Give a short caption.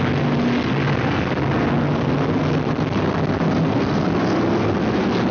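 Engines of several dirt-track stock cars running at speed as they lap the oval: a continuous loud drone whose pitch shifts as the cars come past.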